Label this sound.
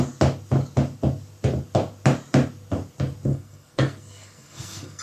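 fork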